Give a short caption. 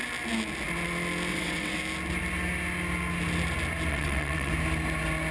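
Vintage race car's engine heard from the cockpit, running hard on track.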